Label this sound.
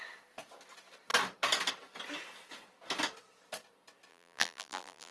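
toy cars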